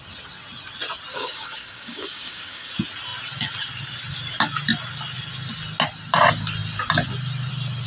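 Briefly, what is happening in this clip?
Metal fork and spoon clinking and scraping against a plate while eating, in scattered sharp clicks.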